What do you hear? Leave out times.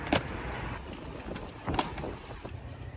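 Skateboard on stone paving: wheels rolling and sharp pops and clacks of the board against the ground, over street noise.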